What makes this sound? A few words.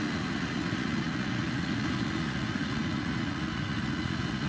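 road roller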